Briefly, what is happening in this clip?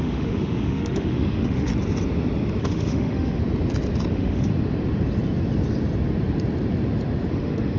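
Steel hook knife cutting into butternut wood, a few faint clicks and scrapes as it hollows a spoon bowl, over a steady low outdoor rumble.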